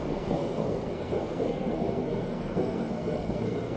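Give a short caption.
Electric subway commuter train running into an underground platform.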